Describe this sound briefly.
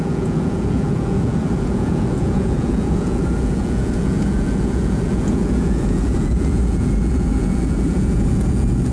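Boeing 737-500's CFM56 turbofan engines heard from inside the cabin.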